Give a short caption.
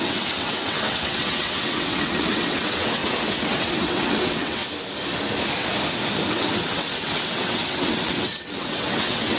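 Union Pacific freight train's loaded hopper cars rolling past close by: a loud, steady clatter of steel wheels on rail.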